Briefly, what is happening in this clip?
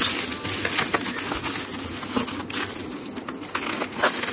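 Plastic bubble wrap crinkling and rustling as it is handled and unwrapped, with many scattered sharp crackles.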